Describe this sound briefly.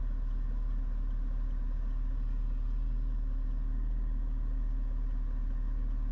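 Straight-piped C6 Corvette's 6.0 L LS2 V8 idling steadily at a standstill, a deep, even exhaust drone heard from inside the cabin.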